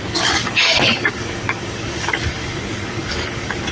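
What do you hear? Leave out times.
A folded paper instruction leaflet being unfolded and handled, giving short crinkles and rustles now and then, in about six separate bursts.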